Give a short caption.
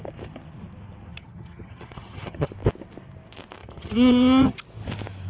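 Light scattered clicks and taps of a wooden spoon scraping the last fried vegetables out of a plastic bowl into a cast-iron cauldron of soup over a wood fire, with the fire crackling.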